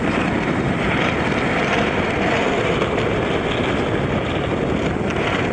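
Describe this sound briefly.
Skateboard wheels rolling on an asphalt court, a steady rolling noise.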